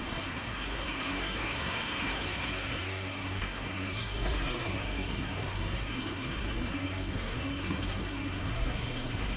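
Steady low drone of the passenger ferry's running engine machinery, unchanging throughout, with a faint high whine over it.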